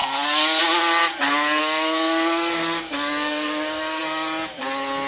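An ATV engine at full throttle, accelerating away through the gears. There are three gear changes, each a brief dip after which the pitch drops and climbs again, and the sound slowly fades as it goes.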